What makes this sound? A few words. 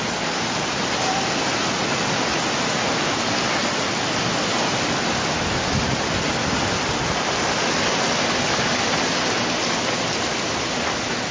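rain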